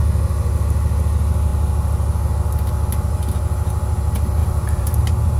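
Vehicle engine idling with a steady low hum, with a few faint clicks over it.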